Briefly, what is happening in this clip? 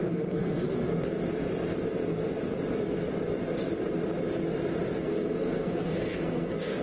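Gas forge burner running with a steady rushing noise throughout.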